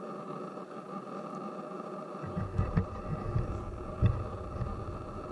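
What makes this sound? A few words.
handling noise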